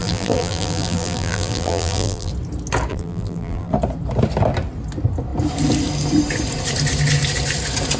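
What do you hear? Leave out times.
Kitchen faucet running into a sink over a crab being rinsed.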